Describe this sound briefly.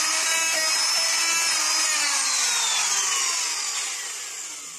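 Endico electric plunge router whining at full speed as it cuts a slot mortise in a wooden rail, its pitch wavering under load.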